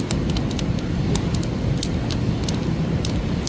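Wood fire burning in a metal fire pit, crackling with scattered sharp pops over a steady low rumble.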